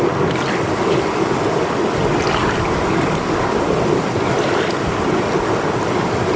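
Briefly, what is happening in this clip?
Shallow mountain river running fast over rocks in a small rapid: a steady rush of water with small splashes, heard close at the water's surface.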